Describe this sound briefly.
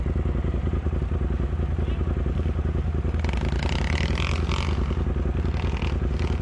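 A side-by-side UTV's engine running steadily at low speed, heard from inside its cab.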